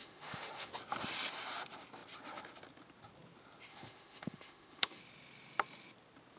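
Light scattered taps and scratches on a hard tile floor, with a single sharp click about four and a half seconds in, from a blue crab's legs and claws shifting on the tiles.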